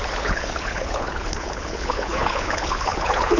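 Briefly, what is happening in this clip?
Creek water running and burbling close by: a steady wash with constant small gurgles and flickers.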